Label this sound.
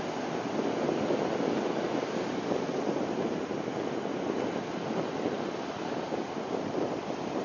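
surf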